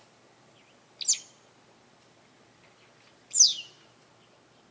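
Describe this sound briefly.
Wagtail calling.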